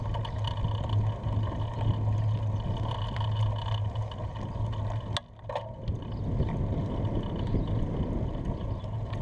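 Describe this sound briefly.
Wind buffeting the microphone of a camera on a moving bicycle: a loud, steady rumble with a constant low hum, and road noise from the riding.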